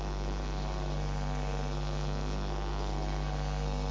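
Steady electrical mains hum with many overtones.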